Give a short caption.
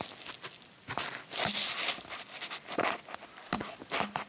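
Handling noise: irregular sharp clicks and knocks with rustling as a plastic Lego truck is moved about by hand.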